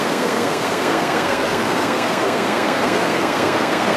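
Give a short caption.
Waterfall rushing steadily, an even, unbroken sound of falling water.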